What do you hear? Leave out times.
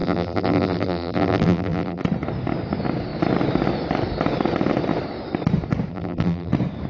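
Fireworks display: dense, rapid crackling and popping for most of the first two thirds.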